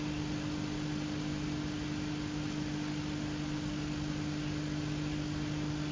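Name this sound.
VCR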